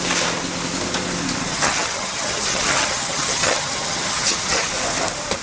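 Steady hissing rush of a working house fire, with flames burning and water spraying, and a low steady hum that drops away about a second in.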